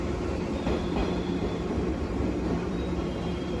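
Yellow electric commuter train at a station platform, a steady mechanical hum with a few sharp clicks about a second in.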